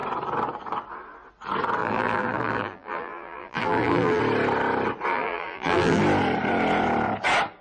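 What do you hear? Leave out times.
Gorilla roaring.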